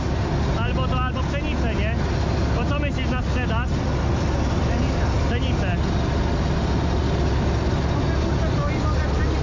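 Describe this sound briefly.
Massey Ferguson 86 combine harvester running steadily while harvesting grain, a constant loud rumble of engine and threshing machinery heard from inside the cab. Men's voices talk over it in several stretches.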